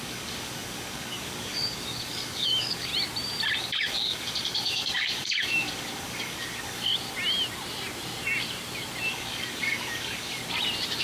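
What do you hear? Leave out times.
Wild birds calling at a watering hole: short, sharp chirps and whistles scattered irregularly, with a few louder calls among them. A faint steady low hum runs underneath.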